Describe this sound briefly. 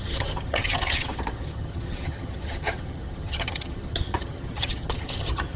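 Playing cards being handled: a paper-banded deck of Uno cards is worked out of its band and the cards are slid apart, giving soft, irregular rustles and light clicks of card on card.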